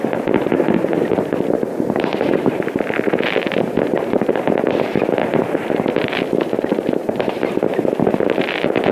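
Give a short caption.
Fireworks going off all over a town and heard from afar: a continuous dense crackle of many bangs and pops overlapping with no pause.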